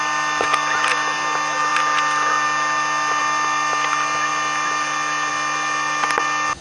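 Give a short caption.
A steady, unchanging hum with many evenly spaced overtones.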